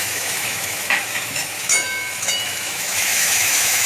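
Chopped onions and green chillies sizzling in oil in a metal kadhai, with a few clinks and scrapes of a metal spoon and spatula against the pan. The sizzle grows louder about three seconds in.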